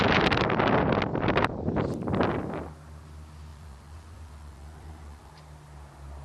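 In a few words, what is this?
wind noise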